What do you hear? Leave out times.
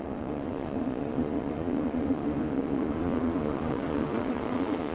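Deutsche Bahn ICE high-speed train rolling past close by.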